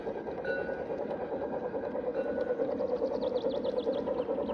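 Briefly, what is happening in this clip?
G-scale garden railway model train running along its track, the motor and gears humming steadily and growing a little louder as it comes on.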